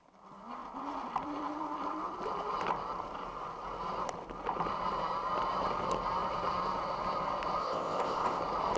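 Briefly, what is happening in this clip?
Voltbike Yukon 750 fat-tire electric bike rolling downhill on a gravel road.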